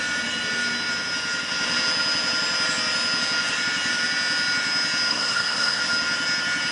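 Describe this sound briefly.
Electric angle grinder with an abrasive disc grinding down the joint of a steel saw blade, a steady high whine of the disc on metal that dips briefly a few times as the pressure changes.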